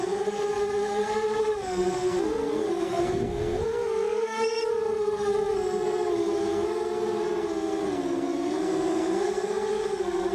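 Four brushless motors of an FPV racing quadcopter, T-Motor 2000Kv with 5045 bullnose props, whining in flight as heard from the onboard camera. The pitch wavers up and down with throttle, and the close tones split apart and cross as the motors change speed through turns.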